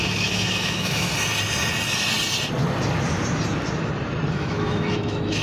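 Gas cutting torch hissing as its flame cuts at a truck's wheel hub nut; the loud high hiss drops away about two and a half seconds in, leaving a quieter flame. A steady low mechanical hum runs underneath.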